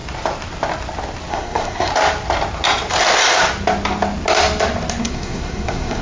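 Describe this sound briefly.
Scattered clicks and short scraping rattles of screws being undone from the plastic back panel of a toy keyboard.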